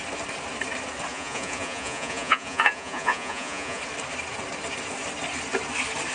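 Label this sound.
simmering stew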